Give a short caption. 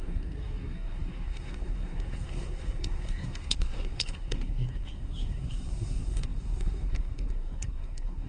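A car driving on a city road, heard from inside the cabin: a steady low rumble of engine and road noise, with small clicks and rattles.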